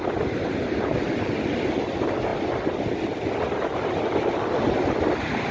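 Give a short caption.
Sea surf breaking and washing up a sandy beach, a steady rushing noise, with wind buffeting the microphone.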